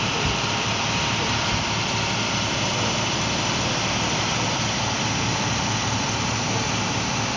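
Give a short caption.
Steady, loud drone of an idling vehicle engine that runs unbroken throughout.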